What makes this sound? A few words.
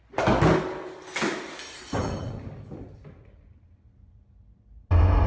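breaking light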